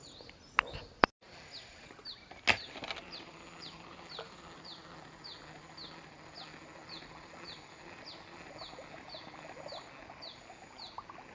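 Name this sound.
wildlife chorus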